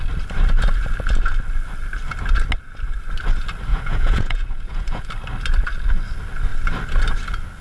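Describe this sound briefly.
Downhill mountain bike descending a dirt trail at speed: wind buffeting the microphone with a heavy, gusty rumble, over tyre noise and frequent rattles and knocks from the bike hitting bumps.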